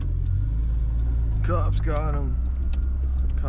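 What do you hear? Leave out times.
Nissan 240SX's four-cylinder engine, with an aftermarket exhaust, heard from inside the cabin while driving.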